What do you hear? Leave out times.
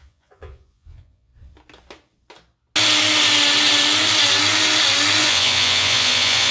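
Knocks and clicks of the plastic blender cup being handled and fitted onto a personal blender's motor base.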